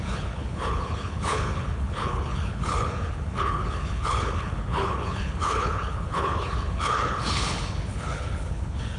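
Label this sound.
breathing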